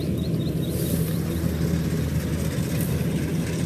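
Kubota DC93 combine harvesters' diesel engines running steadily while harvesting, a constant low drone.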